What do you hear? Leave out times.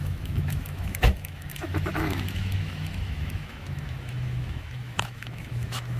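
Getting out of a car in the rain.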